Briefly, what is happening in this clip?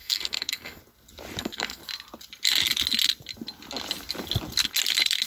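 Metal climbing gear jangling and scraping: carabiners and a handled rope ascender clinking as the ascender is worked up a rope, mixed with brush rustling and scuffs on rock.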